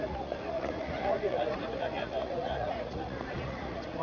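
Indistinct chatter of several people talking at once, with overlapping voices and no clear words.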